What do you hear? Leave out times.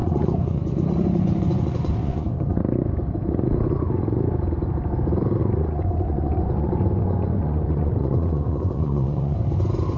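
Trail motorcycle engine running under way off-road, its revs rising and falling, with a hiss that comes and goes.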